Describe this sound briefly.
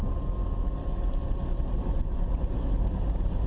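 Car engine and road noise heard from inside the cabin while driving on a wet road: a steady low rumble.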